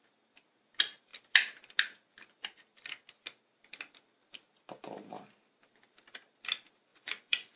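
Irregular sharp clicks and taps of hard plastic: the small USB speaker's housing and speaker driver being handled and pressed together during reassembly.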